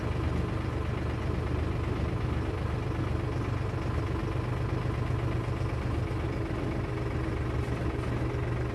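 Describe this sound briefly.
Farm tractor's diesel engine running steadily while driving, heard from inside the cab.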